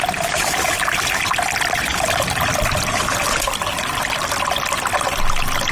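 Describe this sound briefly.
A small stream running and trickling over rocks, loud and close.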